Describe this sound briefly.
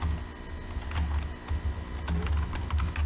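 Computer keyboard being typed on in short, scattered keystrokes, over a low hum.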